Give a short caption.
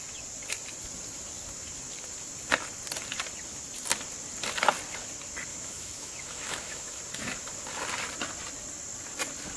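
A steady high-pitched drone of insects, with scattered sharp clicks and knocks from knife work on plant stems and wood.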